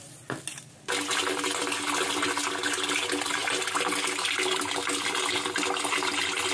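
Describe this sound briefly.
Plastic bag rustling with a few sharp crackles.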